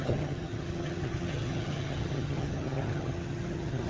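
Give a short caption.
Steady low rumble of a crab boat's engine and deck hydraulics.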